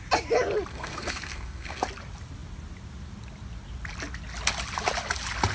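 Water splashing in a swimming pool as a toddler kicks and paddles through it, the splashing heaviest in the last two seconds.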